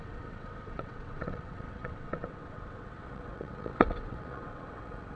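Keeway Superlight motorcycle riding along, a steady run of engine and road noise picked up on the bike. A few light knocks, the sharpest about four seconds in.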